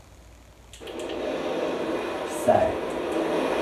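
A recording of ocean waves starts about a second in, with a sudden onset. It is a steady rushing sound of surf that swells louder. A short louder sound comes about two-thirds of the way through.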